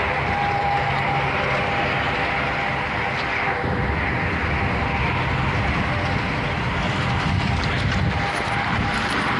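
Road traffic noise: a steady hum of vehicle engines and tyres, swelling briefly about seven and a half seconds in.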